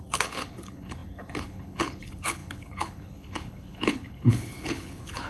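Irregular small crunching clicks, roughly two a second, with a louder thump and a short rustle near the end.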